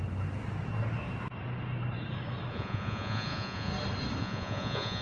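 Low, steady rumble of heavy street traffic passing, with a thin high-pitched squeal joining in about halfway through.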